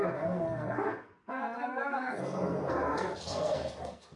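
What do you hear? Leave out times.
Dogs growling and barking while they play tug-of-war with a toy, in irregular bursts.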